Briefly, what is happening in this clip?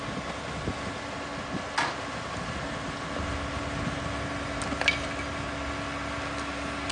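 Fire engine's engine running steadily, a constant drone carrying several steady tones.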